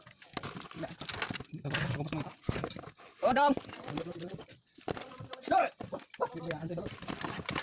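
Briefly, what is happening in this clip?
People talking throughout, with scattered light clicks and knocks as live crabs are handled and scrubbed clean in a metal basin.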